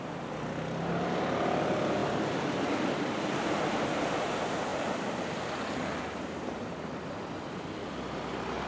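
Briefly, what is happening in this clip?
Heavy ocean surf from a typhoon swell.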